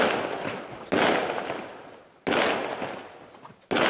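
Fireworks exploding in the sky: four sharp bangs about a second and a half apart, each fading away over about a second.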